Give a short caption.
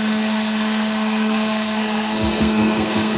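Electric orbital sander running steadily against a wooden bench frame, a constant motor hum under the hiss of the sanding disc on the wood, sanding smooth the filled staple holes.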